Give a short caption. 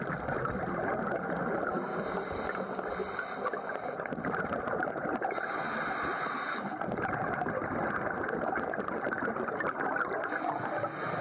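Scuba diver's regulator breathing heard underwater: steady bubbling and gurgling.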